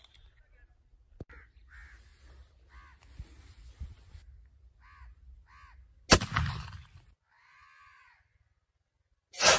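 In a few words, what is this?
shotgun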